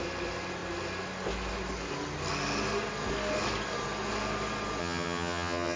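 Cat D6K crawler dozer's six-cylinder diesel engine running under load as the machine pushes dirt with its blade. The engine note shifts about two seconds in, and three short higher-pitched bursts come over it.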